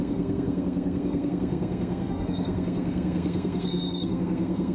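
Small park ride train running, its motor giving a loud, steady drone with a fast, even pulsing. Two brief, faint high squeaks come through, about two and four seconds in.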